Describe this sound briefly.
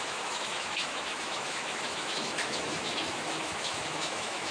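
Steady rain from a summer thunderstorm, with nearby drops ticking on a surface.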